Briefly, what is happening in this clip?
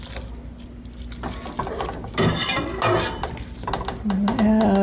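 Red silicone spatula stirring and scraping chopped vegetables in a stainless steel pot.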